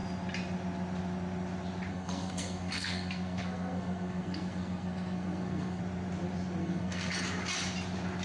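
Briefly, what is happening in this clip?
A steady low machine hum, with a few scattered light clicks and knocks.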